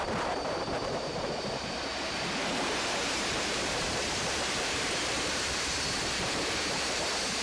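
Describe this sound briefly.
Intercity passenger train hauled by an electric locomotive passing close at speed: a loud, steady rush of wheels on rails and moving air.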